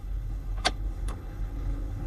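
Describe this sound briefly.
Renault Master cabin blower fan spinning up as the fan speed is turned up, a steady rush of air through the vents that grows louder, now without the rattling, ticking noise because the debris is cleared from the blower drum. A few separate sharp clicks along the way.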